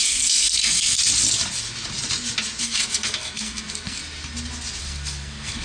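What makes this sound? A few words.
water tap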